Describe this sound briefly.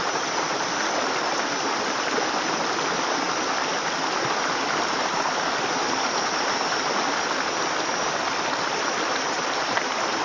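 Shallow rocky stream rushing steadily over stones and small cascades.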